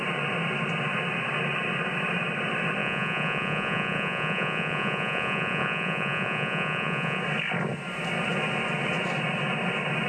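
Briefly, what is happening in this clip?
Steady static hiss from a radio transceiver's receiver on the 11-metre band in upper sideband, with the sound cut off above about 3 kHz by the narrow filter.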